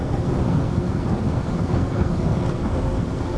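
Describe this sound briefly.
Wind buffeting the microphone at highway speed over the steady drone of an Aprilia RS4 125's single-cylinder four-stroke engine held at constant revs while cruising.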